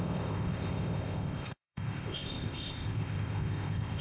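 Steady low outdoor rumble with a hiss above it, cutting out completely for a moment about one and a half seconds in. Faint short high-pitched chirps come twice in the second half.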